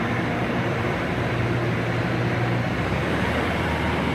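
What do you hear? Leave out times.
The 2018 Bobcat S590 skid steer's 2.4 L four-cylinder diesel running steadily while the lift arms and bucket are worked and the machine is driven. A few brief knocks and a short squeak come through over the engine.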